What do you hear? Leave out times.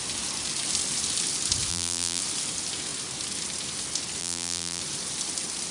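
Torrential rain mixed with hail pelting a paved driveway: a steady dense hiss with many scattered sharp ticks of stones striking.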